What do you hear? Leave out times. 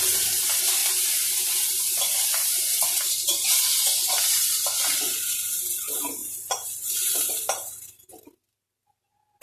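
Thin fish pieces shallow-frying in oil in an aluminium kadhai: a steady sizzle with the scrape of a spatula turning them.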